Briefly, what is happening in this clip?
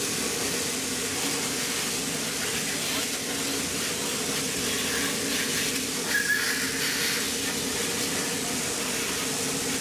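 Steady hum and hiss of an STP 900-tonne aluminium high-pressure die-casting machine at work with its automatic ladle.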